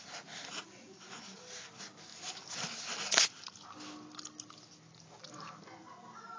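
A husky chewing and crunching food at its bowl: irregular crunches and clicks, with one sharp click about three seconds in.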